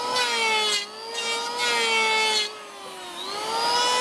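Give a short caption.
A few knocks of wood being handled.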